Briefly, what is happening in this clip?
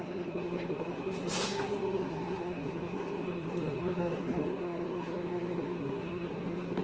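Inside a passenger car of a JR Kyushu BEC819 series battery electric train: a steady electrical hum from the onboard equipment.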